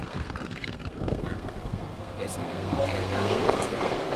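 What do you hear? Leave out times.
Rally car engine on a special stage.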